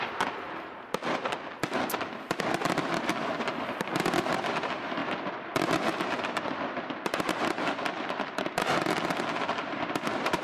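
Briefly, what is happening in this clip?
Daytime fireworks display: aerial shells bursting in sharp bangs.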